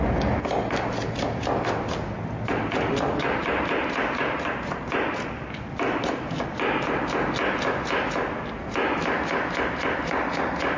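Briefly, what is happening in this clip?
Kitchen knife julienning a carrot on a plastic cutting board.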